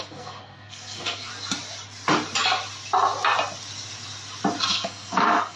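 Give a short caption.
A metal utensil clinking and scraping against a non-stick wok while stirring oil, in about a dozen irregular knocks and scrapes.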